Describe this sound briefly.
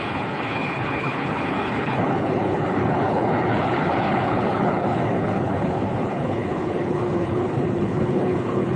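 Jet aircraft engines running, a dense roar with a high whine that slides slowly down in pitch.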